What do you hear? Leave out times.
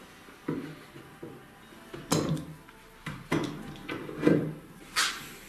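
Metal bar clamps being handled: a string of irregular clanks and knocks as the clamps are set and adjusted against wood.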